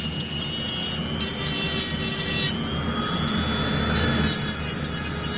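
A handheld rotary tool running at speed with a small disc, grinding paint off a steel frame around a grounding-screw hole to get bare metal for a good ground connection. It makes a steady high whine whose tone shifts about two and a half seconds in.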